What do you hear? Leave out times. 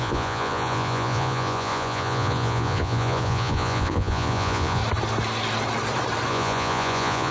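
Propane-fired Devil Forge melting furnace burner running steadily while heavy rain falls.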